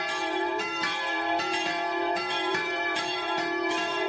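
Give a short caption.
Swinging bronze church bells of a peal tuned D, F and G-sharp, cast by the Fischer foundry in Trnava, ringing together close up in the belfry.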